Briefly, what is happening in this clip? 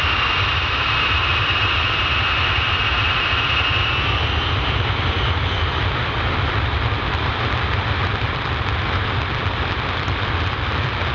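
Four Pratt & Whitney JT3D/TF33 turbofans of an E-8 Joint STARS running as the jet moves on the airfield.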